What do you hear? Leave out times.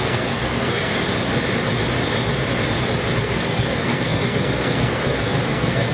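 Ford 408 Windsor stroker V8 with Jim Inglese 48 mm sidedraft carburetors running on an engine dynamometer, idling steadily just under 1,000 rpm.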